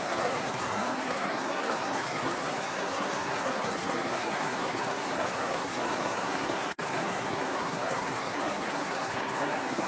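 Water running over rocks in a shallow stream, a steady rushing babble. It cuts out for an instant about six and a half seconds in.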